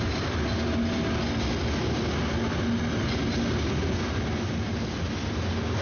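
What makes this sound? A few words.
freight train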